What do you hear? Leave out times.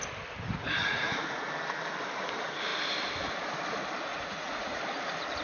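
Canal water rushing in rapids over the fallen girders and rubble of a collapsed railway bridge.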